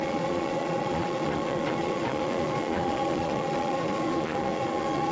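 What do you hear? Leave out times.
Pemberton tram railcar running along the track, its motor and drive giving a steady whine.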